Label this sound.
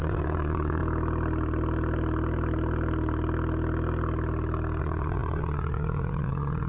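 car exhaust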